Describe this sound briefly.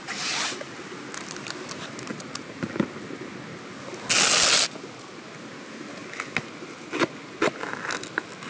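Hands handling green peppers on a wooden cutting board.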